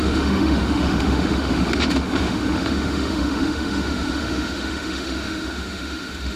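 Wind buffeting the microphone and tyres rumbling over cobblestones as the rider moves through the streets, with a couple of sharp knocks a little over one and a half seconds in. The noise slowly fades as the ride eases off.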